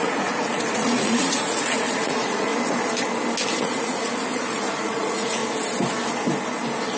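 Honeybee colony humming steadily, with a few light clicks and knocks of wooden hive frames and boxes being handled.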